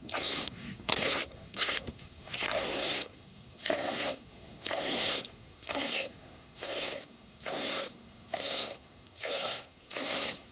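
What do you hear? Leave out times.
A ewe being hand-milked into a metal pail.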